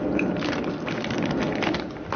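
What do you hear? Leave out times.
Close-up eating sounds: biting into and chewing a big burrito, with wet mouth clicks.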